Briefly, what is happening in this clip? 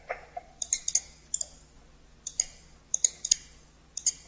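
Computer mouse clicking in quick runs of clicks with short pauses between, as lines are picked and trimmed in a CAD program.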